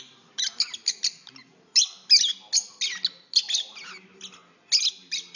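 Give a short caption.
Peach-faced lovebirds singing.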